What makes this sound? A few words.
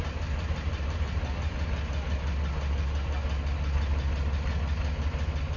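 boat engine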